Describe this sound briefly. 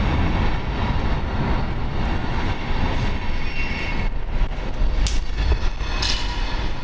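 Loud, continuous rumbling noise with a heavy low end, holding steady.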